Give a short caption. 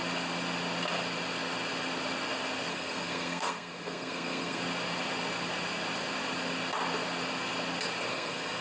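Short sharp plastic clicks and knocks, about five at uneven spacing, as a red choke knob is pushed and worked onto the choke control of a Briggs & Stratton snowblower engine, which is not running. A steady low hum runs underneath.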